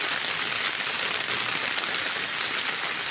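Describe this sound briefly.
Heavy rain falling steadily, a dense even hiss with no breaks.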